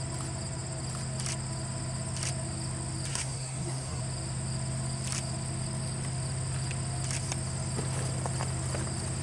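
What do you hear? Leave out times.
Diesel locomotive of an ore train working in the distance: a steady low engine drone that dips.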